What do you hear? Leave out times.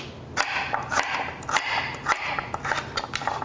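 Chef's knife cutting peeled raw winter squash into wedges and cubes on a cutting board.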